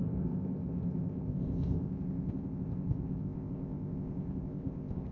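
Steady low cabin noise of an Airbus A330 airliner in cruise, heard inside the passenger cabin: an even rush of engine and airflow noise.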